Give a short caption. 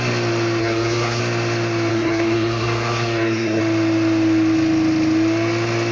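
Snowmobile engine running steadily while riding along a snow trail, heard from the rider's seat. Its note shifts up and down a few times as the speed changes.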